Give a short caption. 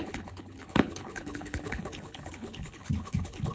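Glass mason jar shaken hard by hand, a lump of homemade butter and ice-cold water sloshing and knocking inside in a fast rhythm with a few short breaks. This is the rinse that washes the last buttermilk out of the butter.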